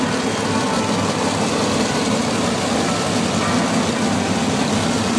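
A full field of winged 410 sprint cars' V8 engines running together as the pack rolls by four abreast, a dense steady engine noise that grows a little louder as the cars pass.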